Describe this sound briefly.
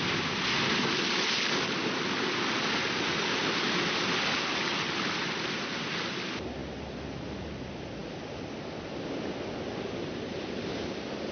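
Ocean surf breaking, with wind on the microphone.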